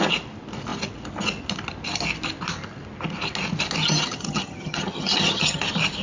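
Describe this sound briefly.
Clear plastic spoon stirring thickening slime of glue, paint and liquid soap in a small metal pot, with irregular scrapes and clicks of the spoon against the pot.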